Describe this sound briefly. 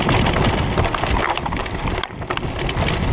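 Mountain bike riding down a dirt singletrack: tyres crunching over dirt and dry brush, the bike rattling and clicking over bumps, and wind buffeting the microphone.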